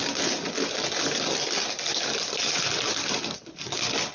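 A crinkly plastic snack bag of pitta chips being pulled open and handled: dense crackling, with a few separate crinkles near the end.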